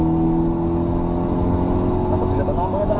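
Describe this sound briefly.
Mercedes C250 Coupé's turbocharged four-cylinder engine under hard track driving. The revs climb.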